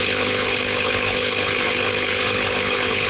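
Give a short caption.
Steady low electrical hum of a small motor, with several constant tones over a faint hiss, unchanging throughout.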